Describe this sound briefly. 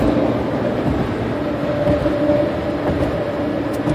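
Steady road drone of a car driving across the Mackinac Bridge deck, heard from inside the cabin: tyre and engine noise with an even hum.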